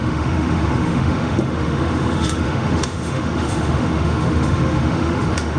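A metal spoon stirring gravy in a skillet, with a few light clinks against the pan, over a steady low background noise.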